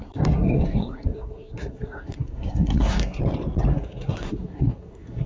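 Bumps and rattles inside a moving car's cabin: irregular low rumbling swells with scattered small clicks and knocks, and a sharp thump near the end.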